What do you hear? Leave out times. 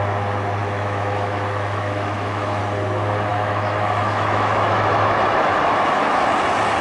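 Four turboprop engines of a Lockheed C-130 Hercules with six-bladed propellers: a steady low propeller drone.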